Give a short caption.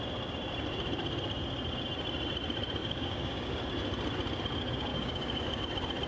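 A pair of Class 20 diesel locomotives with English Electric eight-cylinder turbocharged engines running as they move past, a heavy clattering engine note under a high turbocharger whistle.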